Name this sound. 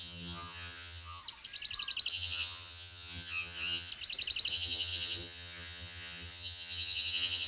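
bird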